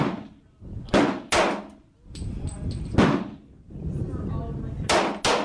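Sarsılmaz SAR9 METE 9mm semi-automatic pistol being fired, about seven sharp shots each with a short ringing tail: two quick shots at the start, two more around one to one and a half seconds in, a single shot a little past the middle, and a quick pair near the end.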